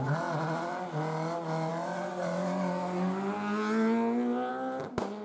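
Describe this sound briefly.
Rally car engine accelerating hard out of a hairpin.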